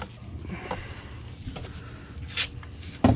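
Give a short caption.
Scattered knocks and rustling from handling on a small fiberglass boat among mangrove branches.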